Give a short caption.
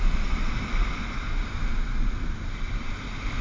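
Stiff onshore wind rumbling on the microphone over surf washing and foaming up the beach, the wash swelling and fading in surges.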